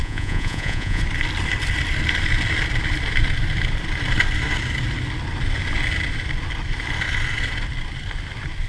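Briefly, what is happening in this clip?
Wind rumbling and buffeting on the camera's microphone as the skier runs down a groomed piste, with the skis hissing and scraping over packed snow.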